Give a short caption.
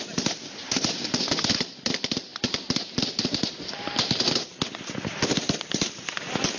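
Small-arms gunfire in a firefight.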